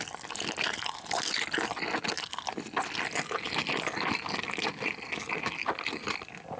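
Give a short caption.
Close-miked wet chewing and mouth smacking on a large juicy steamed dumpling (wang-mandu), with many small clicks.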